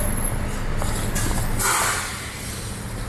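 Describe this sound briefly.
Street traffic.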